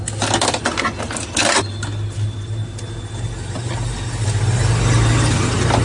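Small plastic clicks and knocks from handling an inkjet printer's ink damper with a syringe pushed onto it, drawing air out of the ink line, over a low steady hum that grows a little louder in the second half.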